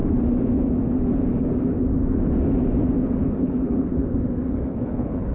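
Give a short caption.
Steady engine drone over a low rumble.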